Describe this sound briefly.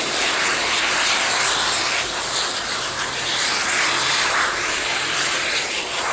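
Airbus A330 jet engines at taxi power: a steady hum that builds.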